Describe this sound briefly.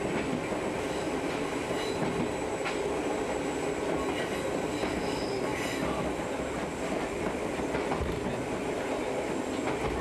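Ichibata Electric Railway 2100-series electric train heard from inside the carriage while running: a steady rumble of wheels on the rails with faint high tones above it and scattered clicks from the track.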